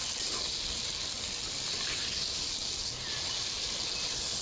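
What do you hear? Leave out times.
Chicken curry boiling hard in a clay pot: a steady bubbling hiss, with a few faint knocks spread through it.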